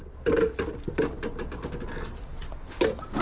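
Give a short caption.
Stainless steel lids, pans and utensils of a hot dog cart's steam table clanking and clinking as hot dogs are assembled: many irregular sharp metal knocks over a low steady hum.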